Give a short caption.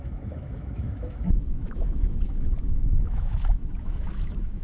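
Water lapping and splashing against a small boat's hull, under heavy wind rumble on the microphone.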